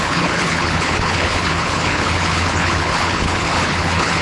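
Steady rain on the roof, an even hiss, with a low hum underneath and a few single sharp ticks.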